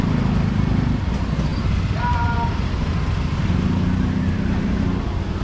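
Busy street noise: a steady hum of motor traffic with a low murmur of voices, and a brief high-pitched tone about two seconds in.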